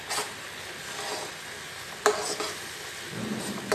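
Poha simmering in bubbling jaggery syrup in a nonstick pan, with a steady sizzle, stirred with a steel spoon that scrapes and taps against the pan a few times. The syrup is boiling down so its water evaporates off.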